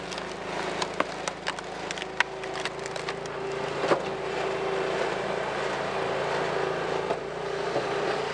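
Homemade firewood splitter's motor running steadily while a large log is forced onto the splitting wedge, the wood cracking and splintering in a run of sharp snaps over the first four seconds, the loudest crack about four seconds in.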